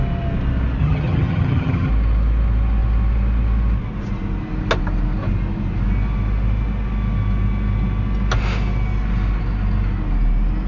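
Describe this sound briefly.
Massey Ferguson 7718S tractor's six-cylinder diesel engine running under way, heard from inside the cab.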